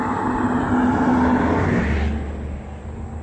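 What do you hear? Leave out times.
A road vehicle drives past close by.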